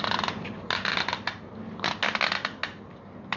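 Small tripod being handled and adjusted, its legs and joints clicking and rattling in three short bursts of quick clicks.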